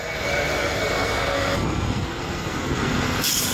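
A heavy diesel semi-truck hauling a shipping container passes close by, its engine getting louder and dropping in pitch about one and a half seconds in as it goes past. A short hiss follows near the end.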